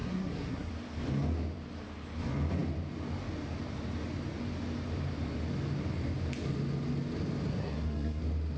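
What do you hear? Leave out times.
Ford 347 stroker small-block V8 running on an engine dyno: it idles.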